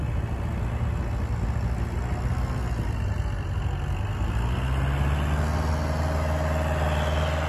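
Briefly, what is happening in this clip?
Kubota tractor's diesel engine running steadily under load while working a rotary tiller.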